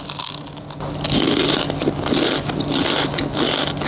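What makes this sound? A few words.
eating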